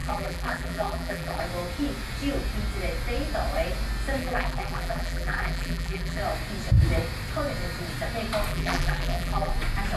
Beitou - In the barber shop
In the barber shop, Sony PCM D50 + Soundman OKM II
Beitou District, Taipei City, Taiwan, 31 July